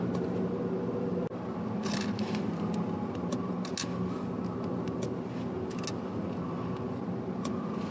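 LEGO Technic plastic parts clicking as they are pressed together by hand: a few sharp, separate clicks, the loudest about halfway through, over a steady low hum.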